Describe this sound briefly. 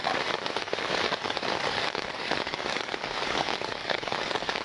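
Steady rain falling, a dense hiss of many drops hitting.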